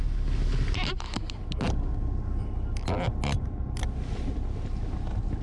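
Steady low rumble, with a handful of sharp clicks or knocks about a half to three and a half seconds in.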